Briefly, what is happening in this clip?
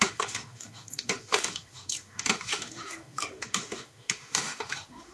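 A thin metal spoon stirs soapy bubble liquid in a clear plastic tub, clicking and scraping against the tub's sides and bottom in irregular quick taps.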